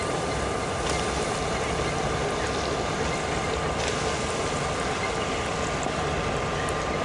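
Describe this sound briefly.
Potato French fries sizzling steadily in hot oil in a pan, with a faint steady tone throughout and a few light clicks.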